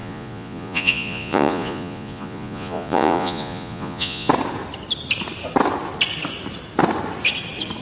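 Tennis rally on a hard court: racquets strike the ball back and forth, a sharp pock about every one and a half seconds, with softer ball bounces in between. Short high shoe squeaks come between the strokes.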